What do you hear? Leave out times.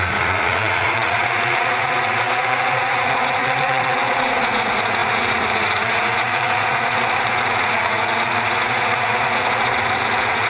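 Electric motors and propellers of a DJI Phantom quadcopter buzzing in flight, heard from the camera mounted on the drone. The pitch drifts up and down as the throttle changes, over a steady hiss.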